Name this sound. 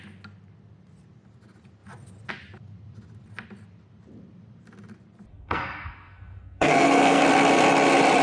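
power tools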